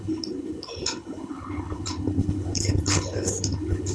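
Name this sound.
clicks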